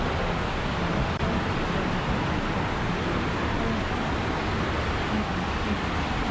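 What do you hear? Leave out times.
Waterfall water rushing steadily over rocks, a dense continuous wash of noise.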